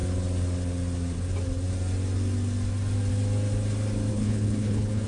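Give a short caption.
Spec Miata's four-cylinder engine droning at low revs from inside the stripped race car's cabin while the car rolls slowly.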